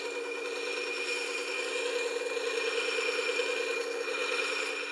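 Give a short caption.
Steel hand-plane chip breaker being ground on the spinning abrasive disc of a motorized sharpener, refining its edge.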